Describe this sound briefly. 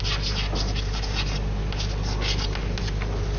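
Chalk scratching on a chalkboard in short strokes as a line of words is written, with a few sharp taps of the chalk, over a steady low hum.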